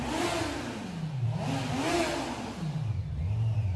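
Kawasaki Z900 inline-four on its stock exhaust, revved up and let back down twice, then settling to a steady low running note near the end. It echoes off the walls of a concrete underpass.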